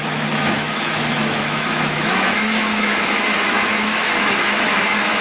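Optimum 9200 high-speed blender running, churning a thick avocado-and-banana key lime mousse mixture with the tamper pressed into the jar. The motor's steady hum steps up in pitch about two seconds in.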